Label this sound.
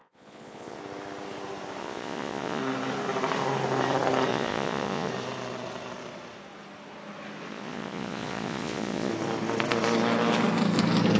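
rally car engine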